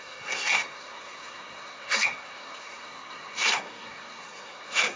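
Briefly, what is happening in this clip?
Blades of an AL-KO 380 HM Soft Touch hand reel mower, turned by hand, each sweeping past the bedknife with a short scraping snip.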